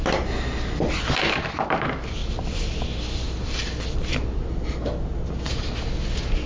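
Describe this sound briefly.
Paper rustling as a folder is flipped open and its sheets handled on a table.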